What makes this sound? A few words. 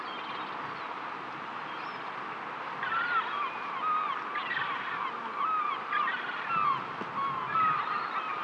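bird flock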